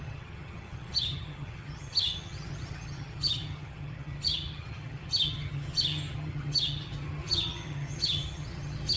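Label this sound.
bird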